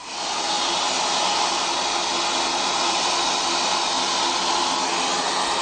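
Handheld hair dryer switched on, spinning up over about half a second and then blowing steadily at full speed, with a faint motor hum under the rush of air.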